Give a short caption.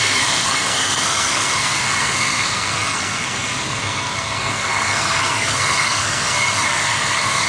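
Handheld hair dryer blowing steadily over a leather car seat, its sound wavering as it is swept back and forth, with a thin steady whine. It is drying a freshly sprayed coat of leather lacquer.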